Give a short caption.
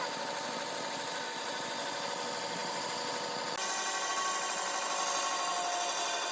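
Band saw running steadily, its blade cutting lengthwise through a log.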